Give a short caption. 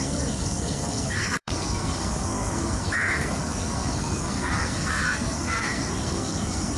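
Birds calling: short calls, singly and in quick pairs, scattered through.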